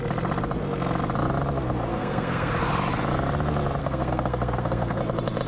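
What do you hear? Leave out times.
Tuned 100cc two-stroke Yamaha Jog RR scooter engine running under way.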